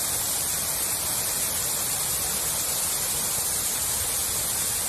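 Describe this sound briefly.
Water falling in many thin streams down a rock-faced wall fountain.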